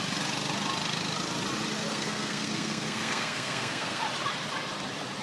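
Steady low hum like an idling engine running in the background, with a few faint short chirps near the end.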